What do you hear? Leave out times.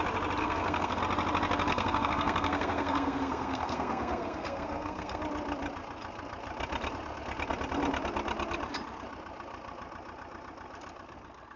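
Władimirec T-25 tractor's two-cylinder air-cooled diesel running steadily at working speed while ploughing stubble.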